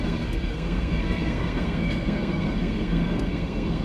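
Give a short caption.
CSX freight train of open-top hopper cars rolling past at a crossing: a steady rumble and clatter of steel wheels on the rails, with a faint high ringing throughout.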